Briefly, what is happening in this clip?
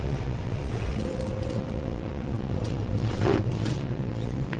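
Supermarket ambience: a steady machine hum, as from refrigerated display cases, over the low rumble of a shopping cart being pushed.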